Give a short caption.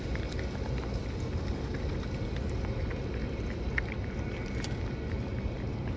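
Cats eating wet food from a metal dish close up: faint, scattered chewing and licking clicks over a steady low rumble of outdoor background noise.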